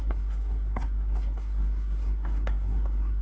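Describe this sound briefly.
Loud steady mains hum on the recording, with irregular light ticks and taps of chalk writing on a chalkboard.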